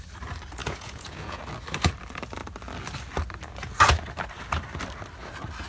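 Cardboard box and packing tape being handled and pulled at: scattered crinkling, scraping and knocks, with one louder knock about four seconds in.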